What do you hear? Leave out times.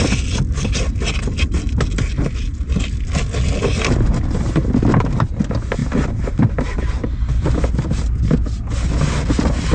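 Hands handling plastic Pioneer speaker pods on a car's rear trim shelf: rustling and scraping, with scattered light knocks and clicks as the pods are pressed and slid into place.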